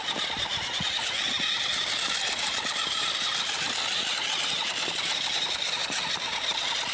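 Battery-powered remote-control ATV's electric motor and gears whining as it drives over snow, a high whine that wavers a little in pitch with the throttle.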